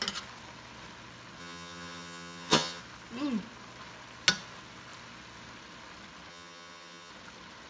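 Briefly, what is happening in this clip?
Cabbage and sausage sizzling quietly in a stainless steel skillet, with a handful of sharp clinks of a utensil against the pan as a taste is scooped out.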